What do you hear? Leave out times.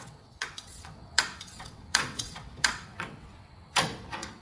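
Hand ratchet wrench clicking in runs of quick ticks as bolts on a tractor's alternator mount are turned, with a few louder knocks of metal tools.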